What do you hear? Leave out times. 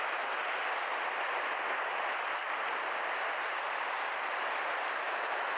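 Sea waves breaking and washing over rocks: a steady, even rush of surf.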